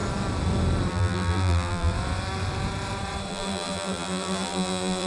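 Multirotor drone's electric motors and propellers humming steadily, heard close up, with the pitch shifting slightly as the throttle changes.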